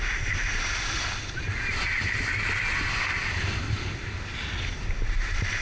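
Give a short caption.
Skis sliding and carving on packed snow, a hissing scrape that swells and fades several times with the turns, over the low rumble of wind buffeting the action camera's microphone.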